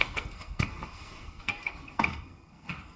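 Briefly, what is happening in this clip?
About a dozen sharp, irregularly spaced metal clicks and knocks from a boot working a Harley-Davidson's foot shift lever with the engine off, the lever newly refitted on fresh shaft bushings.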